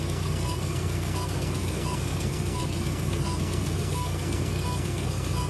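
Radio-telemetry receiver beeping, a short steady tone about every 0.7 s, as it picks up the pulses of the falcon's tracking transmitter. Under it is the steady hum of the tracking truck's engine running.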